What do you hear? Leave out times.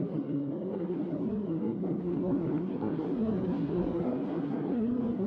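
Wind rushing over the microphone of a camera mounted on a hang glider in unpowered flight at about 40–50 km/h airspeed.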